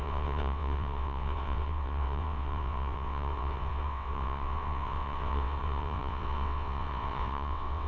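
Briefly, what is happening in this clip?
Motorcycle running on the road with a steady low rumble.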